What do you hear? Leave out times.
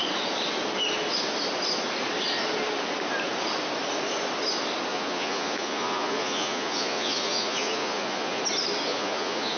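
Forest ambience.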